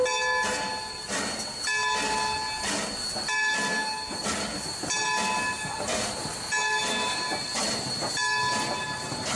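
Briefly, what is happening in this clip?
Steam train on rails: a rhythmic clatter of wheels with ringing, squealing tones.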